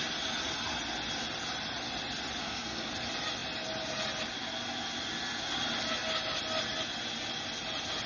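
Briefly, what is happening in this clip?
Large sawmill band saw running steadily while a thick wooden plank is fed through the blade.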